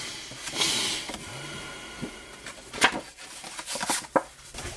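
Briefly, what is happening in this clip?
Stiff paper being cut and handled on a work table. Irregular rustling and crinkling, with sharp clicks and knocks of hands and tools on the tabletop.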